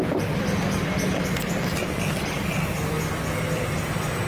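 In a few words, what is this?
finger tap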